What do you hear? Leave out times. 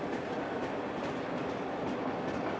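Intercity passenger train rolling slowly along the adjacent platform track, its wheels clicking irregularly over rail joints and points, growing steadily louder.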